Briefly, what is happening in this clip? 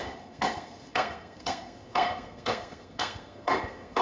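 Combat knife chopping into a wooden 2x4.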